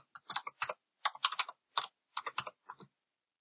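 Typing on a computer keyboard: a quick, uneven run of keystrokes that stops about three seconds in.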